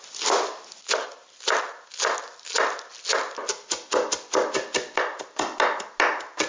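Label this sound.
food preparation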